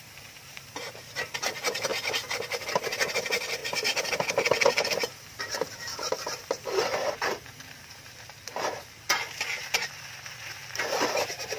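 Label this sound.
spatula scraping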